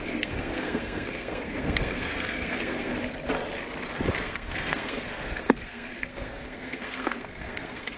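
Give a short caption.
Mountain bike riding over a dirt singletrack: continuous tyre and trail noise with frequent knocks and rattles over bumps.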